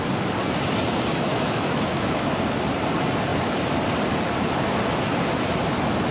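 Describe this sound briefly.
Muddy river in full flood rushing steadily past, a constant even noise of turbulent water. The onlooker takes the spate for the result of a cloudburst upstream.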